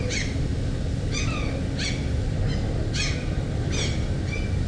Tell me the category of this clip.
Soundscapes > Other